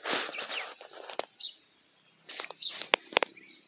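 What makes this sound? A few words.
plastic bag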